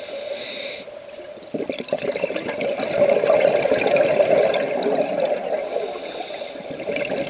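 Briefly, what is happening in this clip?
Scuba diver breathing through a regulator, heard underwater through a camera housing.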